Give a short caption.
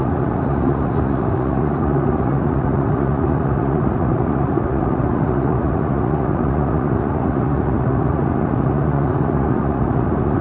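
Jet airliner cabin noise in flight, heard from a window seat beside the wing engine: the turbofan's steady, low drone mixed with airflow rush, unchanging throughout.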